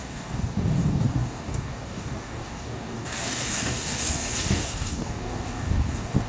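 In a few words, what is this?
traffic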